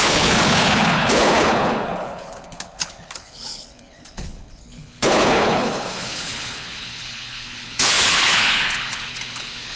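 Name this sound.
rifle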